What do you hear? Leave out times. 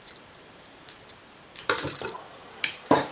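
Metal parts of an airsoft M4 rifle clinking and knocking against each other and the wooden tabletop as it is handled.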